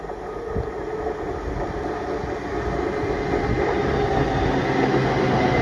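A GWR multiple-unit passenger train approaching and running alongside the platform, growing steadily louder. A steady high whine builds up over the rumble near the end.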